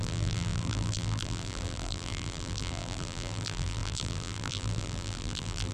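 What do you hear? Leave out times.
Eating sounds.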